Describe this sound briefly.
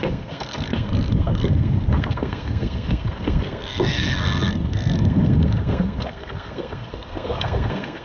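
Wind buffeting the microphone over the steady wash and rumble of sea water around a small boat.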